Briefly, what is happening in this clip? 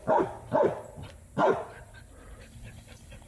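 Hog-hunting dogs barking in bouts of quick, repeated barks separated by quieter pauses.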